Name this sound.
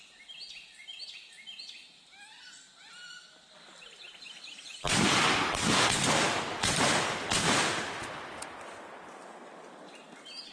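shotgun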